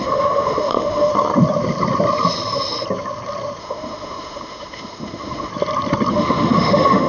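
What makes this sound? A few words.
water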